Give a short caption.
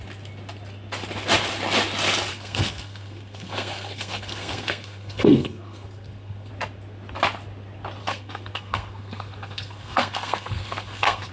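Crinkling and rustling of plastic or packaging being handled, in patches.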